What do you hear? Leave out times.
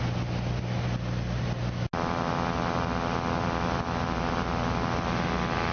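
Steady drone of a light aircraft's piston engine and propeller, heard from inside the cabin with the window open and wind rushing past.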